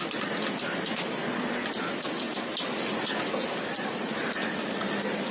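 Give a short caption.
Knife chopping garlic on a cutting board: scattered clicks and taps.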